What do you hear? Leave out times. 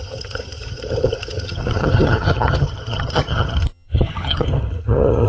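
Underwater sound from a camera held in the sea.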